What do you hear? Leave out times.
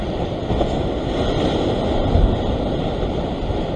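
Ocean surf washing and surging over a rock ledge close by, a steady rushing with wind buffeting the microphone.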